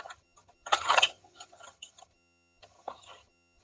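Clear plastic cash envelopes rustling as pages of a ring-binder budget wallet are handled and turned: a few soft rustles, a louder one about a second in and another about three seconds in.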